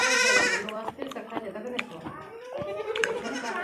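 A goat bleats once at the very start: a short, quavering call. It is followed by quieter low sounds.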